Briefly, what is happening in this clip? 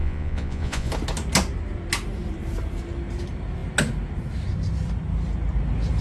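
Sharp stand fan running with a steady low motor hum while its head oscillates, now without knocking after its worn oscillation gearbox was replaced.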